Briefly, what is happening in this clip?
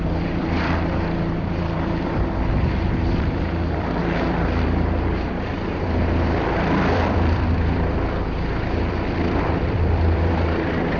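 Steady, loud drone of a helicopter's turbine engine and rotor.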